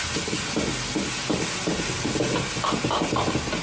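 A metal ladle scraping and clacking against a wok while stir-frying, about three strokes a second, with food sizzling underneath.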